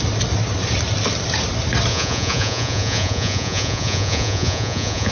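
Egg, onion and herbs frying in oil in a non-stick pan, a steady sizzle, with a wooden spatula stirring and scraping through the setting egg and a few faint taps against the pan.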